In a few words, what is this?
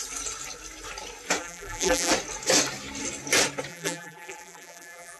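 frying oil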